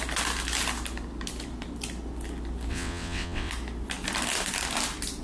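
Plastic snack bag of soft licorice crinkling and rustling as it is handled and pieces are pulled out, in irregular crackles that come thickest at the start and again near the end.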